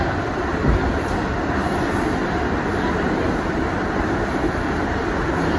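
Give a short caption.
R62A subway car running at speed through a tunnel, heard from inside: a steady rumble of wheels on rail.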